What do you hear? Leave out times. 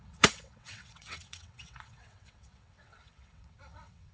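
Machete blade chopping into a nipa palm fruit cluster and its stalk.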